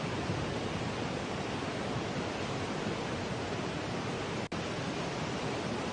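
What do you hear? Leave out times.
Floodwater rushing through the open crest gates of the Srisailam Dam spillway: a steady, even rushing noise.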